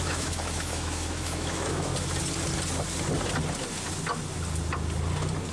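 Off-road 4x4's engine running steadily at low revs as it crawls through dense brush, with leaves and branches brushing and ticking against the body.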